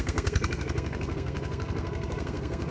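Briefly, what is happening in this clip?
Kubota two-wheel walking tractor's single-cylinder diesel engine running steadily with an even, rapid chug.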